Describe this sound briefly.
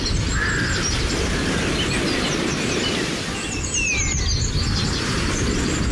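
Wild birds chirping and trilling, many short calls overlapping, over a steady low wash of lake water.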